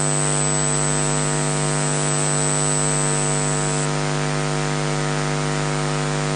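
Steady electrical mains hum. A faint high-pitched whine cuts off about halfway through.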